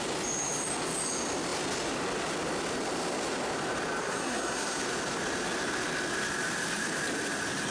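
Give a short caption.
R62A subway train pulling out of the station and running past on the rails, loud and steady.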